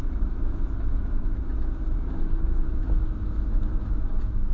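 Camper van driving slowly, its engine and road rumble steady and loud as picked up by a dashcam microphone inside the cab.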